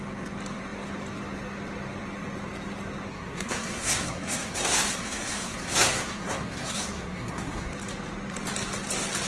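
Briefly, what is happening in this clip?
Irregular rustling and crinkling of a plastic piping bag handled while piping cream rosettes, in short bursts, over a steady low hum.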